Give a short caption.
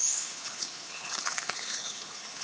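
Outdoor forest ambience. Short high chirps rise in pitch now and then.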